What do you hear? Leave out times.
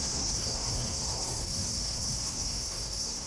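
A steady, high-pitched drone of cicadas in full summer chorus, over a low outdoor rumble, with a few faint short tones scattered through it.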